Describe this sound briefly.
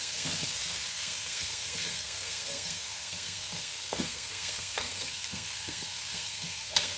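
Chicken and shredded vegetables sizzling in a hot wok while being stirred and scraped with a wooden spatula, with scattered clicks.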